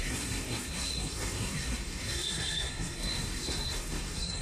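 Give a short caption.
Freight wagons of a goods train rolling past.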